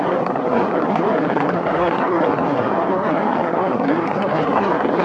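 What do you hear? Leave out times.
Wind rushing steadily over the microphone of a land yacht sailing across a dry lake bed.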